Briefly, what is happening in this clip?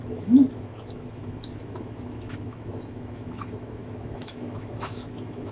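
Close-up mouth sounds of someone eating fried fish and rice by hand: chewing with scattered soft wet clicks and lip smacks.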